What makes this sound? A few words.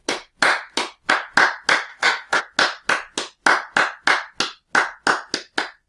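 hands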